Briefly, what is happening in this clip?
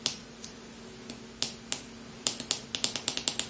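Small tactile push buttons on a breadboard clicking under the fingers: single presses and quick runs of several clicks, irregularly spaced. A faint steady hum and a thin high whine run underneath.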